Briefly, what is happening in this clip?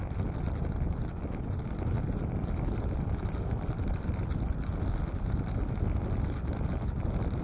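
Motorcycle riding at highway speed.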